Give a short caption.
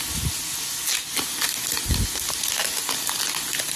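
Foil Pokémon booster pack wrapper being crinkled and torn open by hand.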